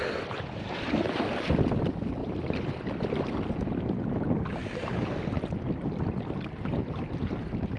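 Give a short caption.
Shallow surf washing and swirling around rubber boots in ankle-deep water, in several surges, with wind buffeting the microphone.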